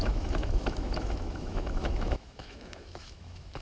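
Wind buffeting the microphone of a camera riding on a moving bicycle, with the rattle and knocks of the bike rolling along a path. About two and a half seconds in, the rumble cuts off abruptly and only a quieter hiss with a few clicks remains.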